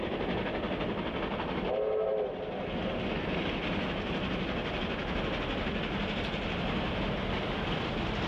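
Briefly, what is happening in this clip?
Victorian Railways R-class steam locomotives hauling a passenger train at speed: a steady loud rush of running and rail noise.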